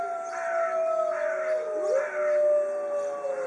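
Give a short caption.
A pack of Arctic wolves howling in chorus: several long howls at different pitches overlap, each sliding slowly down.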